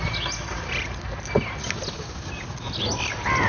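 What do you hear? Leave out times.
A flock of house crows calling while feeding.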